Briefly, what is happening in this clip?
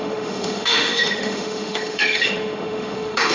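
A metal fork clinks and scrapes against a flat dosa pan about a dozen times as a dosa is folded and lifted off, each clink ringing briefly. A steady low hum runs underneath.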